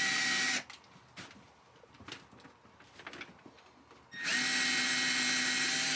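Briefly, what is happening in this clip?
Small cordless drill drilling into a shower wall panel: several short trigger bursts first.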